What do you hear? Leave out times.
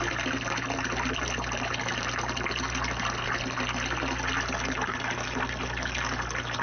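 A steady stream of water pouring into a fish tank, splashing continuously on the surface, with a steady low hum underneath.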